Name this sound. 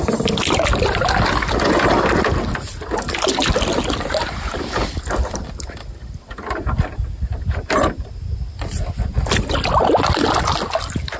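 water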